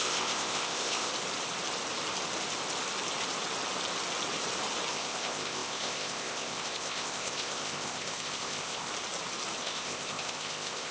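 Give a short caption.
Steady rain falling: an even, unbroken hiss with faint scattered drop ticks.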